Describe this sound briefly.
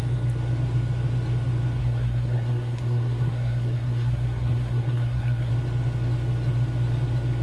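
A steady low hum throughout, with a few faint, scattered ticks from a lock pick working the pins inside a Mul-T-Lock Junior cylinder.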